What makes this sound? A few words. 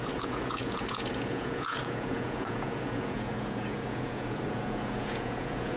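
whipped cream machine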